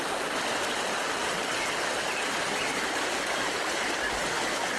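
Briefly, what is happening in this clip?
Fast-flowing mountain stream rushing over rocks in a stone-lined channel: a steady, even rush of water.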